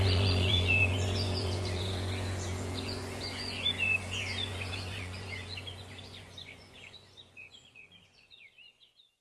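Birds chirping and twittering over a low steady hum, a background nature-sound track that fades out to silence about six and a half seconds in.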